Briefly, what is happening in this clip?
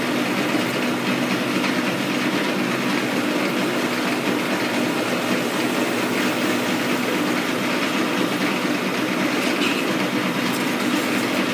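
Metal lathe running while it turns a radius on an R8 tooling shank under flood coolant.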